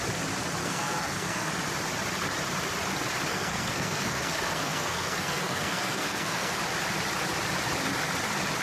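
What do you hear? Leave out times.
A stream running steadily: an even, unbroken rush of flowing water.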